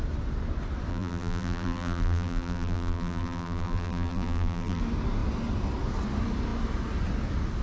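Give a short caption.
Steady road traffic: a continuous low rumble of passing cars and buses, with engine hum rising and falling as vehicles go by.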